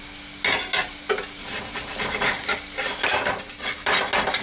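Flat metal spatula scraping and clinking on an iron tawa as a lentil pancake is loosened from the pan, with metal tongs knocking against the tawa's rim; a light sizzle of oil underneath. A series of sharp clinks, the loudest about three seconds in.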